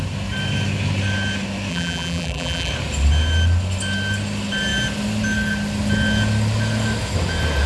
Ha'Carmel, Tel Awiw, Izrael - muggy soiree at Shuk Ha'Carmel I
muggy soiree at Shuk Ha'Carmel
July 2015
no-cut